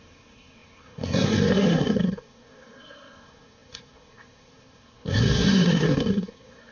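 Alligator bellowing: two loud, low, rough bellows of about a second each, some four seconds apart.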